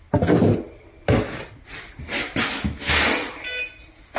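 Flour being scooped and poured into a plastic bin on a scale: soft rustling with a knock about a second in, and a brief high-pitched tone near the end.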